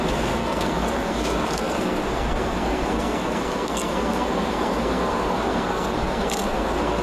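Hand-eating sounds: fingers mixing rice with beans and chewing, heard as a few faint wet clicks over a steady background hiss and low hum.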